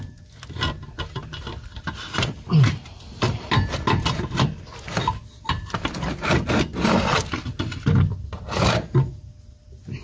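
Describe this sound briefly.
Metal turbocharger being worked down onto its pedestal on a 7.3 Power Stroke diesel.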